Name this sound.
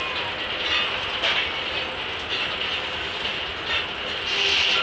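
sawmill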